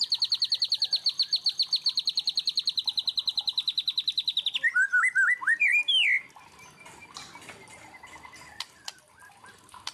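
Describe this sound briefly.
White-rumped shama (murai batu) giving its agitated rattling call, the kretekan: runs of rapid, evenly repeated notes broken by short whistled phrases.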